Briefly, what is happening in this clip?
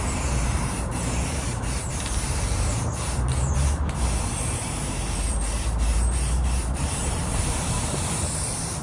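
Aerosol spray can hissing steadily as white top-coat paint is sprayed over a car bonnet, with a low rumble underneath and a few faint clicks.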